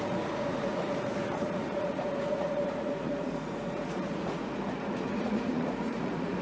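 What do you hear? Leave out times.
A Class 86 electric locomotive and its coaches running slowly on the track. The wheels on the rails make a steady rumble and clatter, with a thin steady whine over it.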